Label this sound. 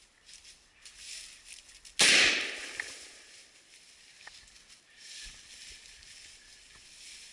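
shotgun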